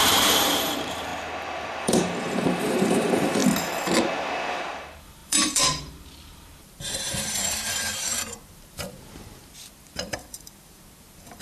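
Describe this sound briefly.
Belt grinder grinding the flat sides of a heavily rusted steel machete blade clamped in a sharpening jig.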